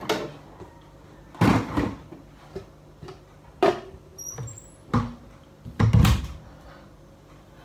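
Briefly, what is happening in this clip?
Kitchen cupboard doors and the things on their shelves knocking and clattering in a series of irregular bumps as items are taken out.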